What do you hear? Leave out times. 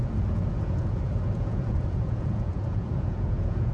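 Steady road noise inside a car cruising at highway speed: a low rumble of tyres and wind.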